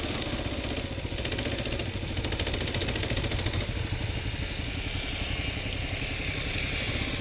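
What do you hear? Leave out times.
Dual-sport motorcycle engine running steadily while riding a dirt trail, its note rising and falling a little with the throttle, over a continuous low rumble.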